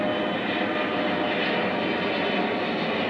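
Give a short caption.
Jet engines of a Boeing 777-300ER, its General Electric GE90s, at approach thrust as the airliner flies in low overhead with gear down: a steady roar that slowly grows louder.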